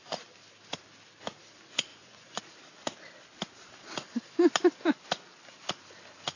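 A hatchet chopping into the trunk of a small spruce, with sharp, evenly spaced blows about twice a second. A few short vocal sounds come about halfway through.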